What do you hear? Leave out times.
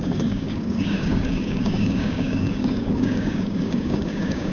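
Mountain bike being ridden hard over a dirt cross-country course.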